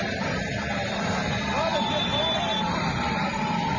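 Several men's voices talking over one another, with a motorcycle engine running steadily underneath.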